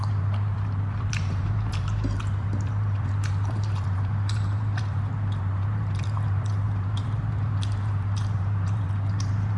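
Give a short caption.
A person eating rice and fish curry by hand: chewing with short wet clicks and smacks, scattered irregularly, over a steady low hum.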